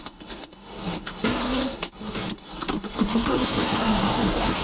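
Background noise from participants' unmuted microphones on an open webinar audio line: a steady hiss with frequent sharp clicks and knocks.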